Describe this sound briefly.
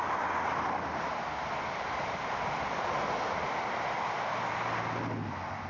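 InterCity 125 high-speed train passing at speed under the camera.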